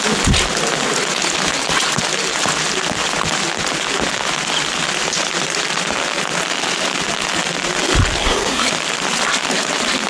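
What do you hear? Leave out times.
Light rain falling on an umbrella held overhead: a steady hiss of rain thick with many sharp individual drop hits. A few dull thumps stand out.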